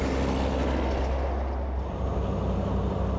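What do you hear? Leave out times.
Vintage semi trucks' diesel engines running steadily at highway speed, with tyre and wind noise.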